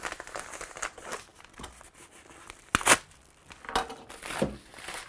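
Crumpled yellow paper bag crinkling and rustling as it is handled and opened, with a louder, sharper crackle about two and a half seconds in.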